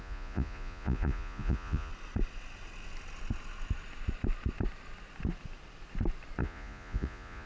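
Caloi 10 road bike jolting over a loose-stone dirt road: irregular knocks and rattles as the thin tyres hit rocks, roughly two a second, over a low rumble of rolling.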